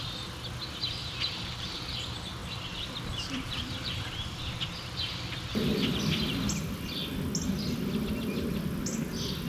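Outdoor ambience of small birds chirping and calling in short, quick notes over a steady low background noise. About five and a half seconds in, a louder low rumble steps in under the birdsong.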